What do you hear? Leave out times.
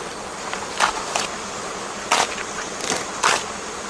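Hand hoe chopping into and scraping through wet, muddy soil.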